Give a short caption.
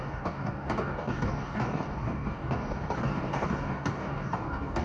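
Pakistan Railways passenger coaches rolling past: steel wheels clicking irregularly over rail joints over a steady rumble.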